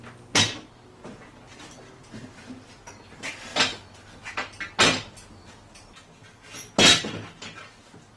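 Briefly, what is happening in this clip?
Metal bar clamps and wooden scaffold boards knocking and clattering as they are handled and set in place for a glue-up.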